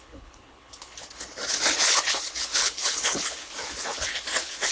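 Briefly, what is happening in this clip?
Trading-card packaging crinkling and tearing as a box and its packs are opened by hand. It comes in two spells.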